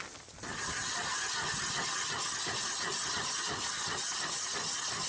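Motor-driven 100 mm ice auger boring through lake ice. It starts suddenly less than a second in and runs as a steady, unbroken motor and cutting noise.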